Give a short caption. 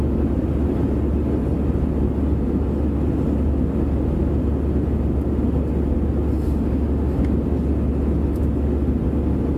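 Airbus A320 jet engines and airflow heard from inside the passenger cabin as the airliner climbs after takeoff: a loud, steady, low drone.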